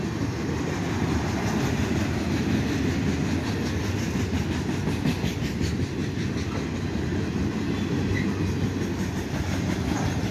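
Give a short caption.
Freight train cars of a mixed train (boxcars, gondolas, covered hoppers) rolling past close by: a steady rumble of steel wheels on rail with the clickety-clack of wheels over rail joints.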